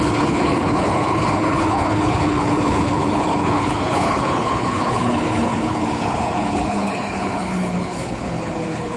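MTR M-train electric multiple unit pulling away from a standstill, its traction equipment giving the eerie whine that rail fans call a ghost-scream, with several tones sliding slowly down in pitch.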